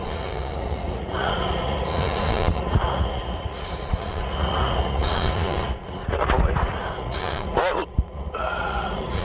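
Indistinct radio voice chatter heard through a loud, steady roar of noise with a constant electrical hum, switching on and off in short stretches.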